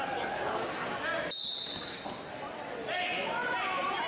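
Crowd chatter echoing in a gymnasium during a wrestling match. About halfway through, a referee's whistle blows once, a short steady high note, as the wrestlers start wrestling.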